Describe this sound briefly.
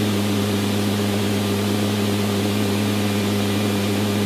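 Steady hiss with a low, even hum underneath, unchanging throughout: the background noise of an open radio channel between transmissions.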